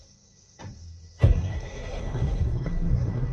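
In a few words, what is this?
truck engine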